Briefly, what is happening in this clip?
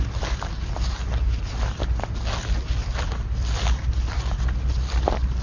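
A person walking through long grass, each step a short swish in a steady walking rhythm, over a low steady rumble.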